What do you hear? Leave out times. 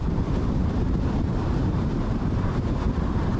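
Steady road noise of a car driving along at speed: tyre roar and wind rush, even and unchanging throughout.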